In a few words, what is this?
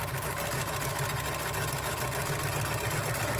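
sewing machine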